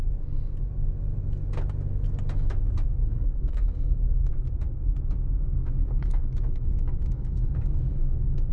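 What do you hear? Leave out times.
Steady low road and engine rumble heard from inside a car driving on a wet road, with scattered sharp ticks of raindrops hitting the windscreen.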